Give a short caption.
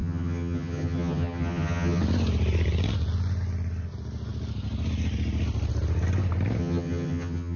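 Yamaha Ténéré 700's parallel-twin engine as the bike is ridden slowly down a rough dirt trail towards and past the listener.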